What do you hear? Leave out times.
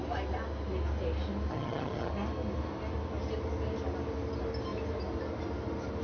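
Turin Metro VAL rubber-tyred automatic train heard from inside the car.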